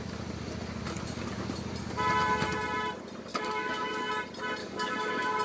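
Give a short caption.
Miniature park train running along its narrow-gauge track with a steady low rumble.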